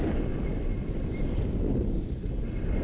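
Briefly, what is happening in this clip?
Wind rushing over the microphone of a camera carried by a tandem paraglider in flight.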